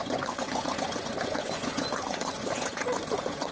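Continuous rapid, irregular splashing and churning of water.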